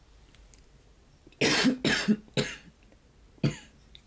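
A woman's short fit of coughing: four coughs, the first and loudest about one and a half seconds in, two more close behind it, and a last one near the end.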